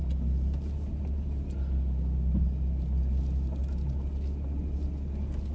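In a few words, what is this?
pickup truck engine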